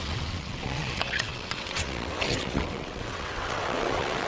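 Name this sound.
ocean surf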